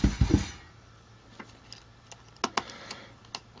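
A short bump of hands handling a small dual-fan heatsink, then a few faint, sharp clicks of small screws, plastic fan frames and a precision screwdriver being handled, over a faint steady low hum.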